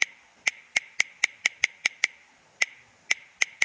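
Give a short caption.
Android on-screen keyboard key-press clicks: short, sharp ticks, one per letter typed, about twenty in an uneven typing rhythm with brief pauses between words.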